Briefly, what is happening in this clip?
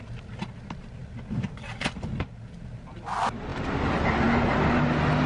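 Street traffic.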